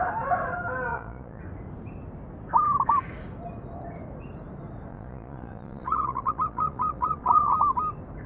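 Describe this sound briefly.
Zebra dove (perkutut) cooing.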